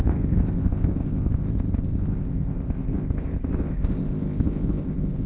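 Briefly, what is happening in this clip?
Loud, steady wind rushing over the microphone of a hang glider in flight: the airflow of gliding speed buffeting the mic in a low, even rumble.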